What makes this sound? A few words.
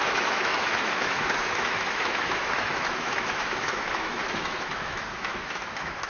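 applause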